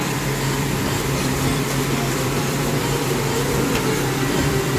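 A steady low hum, with a faint click about four seconds in.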